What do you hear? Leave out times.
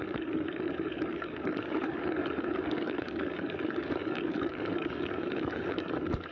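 Mountain bike rolling along a snowy dirt trail, heard from a bike- or rider-mounted camera.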